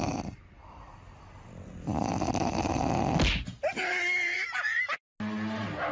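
A dog with its head pushed under a bed makes two long, rough, snore-like noises a second or so apart, then a short, higher, wavering whine-like sound; the sound cuts off abruptly about five seconds in.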